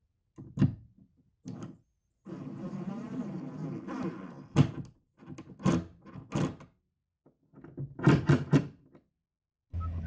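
Knocks, taps and clicks of a plastic electrical box being handled and pressed in its hole in the wall, with a stretch of rougher scraping noise in the first half. A steady low hum comes in about two-thirds of the way through.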